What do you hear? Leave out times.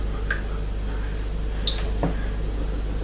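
Pencil on drawing paper: a few faint ticks and brief high squeaks as the graphite touches and strokes the paper, over a steady low hum.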